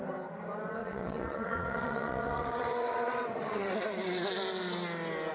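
JAF F4 formula race car engine running at high revs, its note climbing steadily and then falling away as the car goes past.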